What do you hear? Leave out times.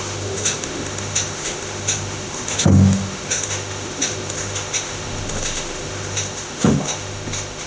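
Coil-engine pop-pop boat running quietly.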